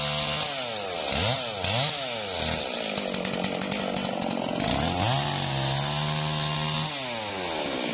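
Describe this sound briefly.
Stihl MS440 two-stroke chainsaw limbing the leafy branches of a felled tree.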